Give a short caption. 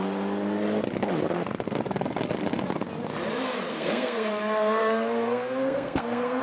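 Rally car engines revving hard, each rising in pitch and dropping back at every gear change, again and again as one car after another drives past.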